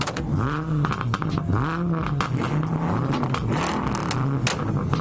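Audi R8 engine being revved in repeated blips, its pitch rising and falling roughly once a second, with sharp pops from the exhaust.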